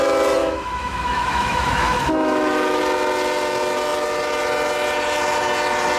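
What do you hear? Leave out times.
Diesel freight locomotive's multi-chime air horn blowing two long blasts.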